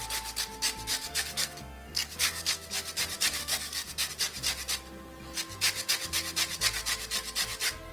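Lemon rind being grated on a small handheld zester: a quick run of short scraping strokes, pausing briefly about one and a half seconds in and again about four and a half seconds in.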